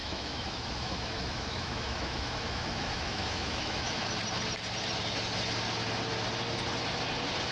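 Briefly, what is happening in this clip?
1975 Ford L-series (Louisville) fire truck's engine running as the truck drives toward the listener, growing steadily louder as it approaches.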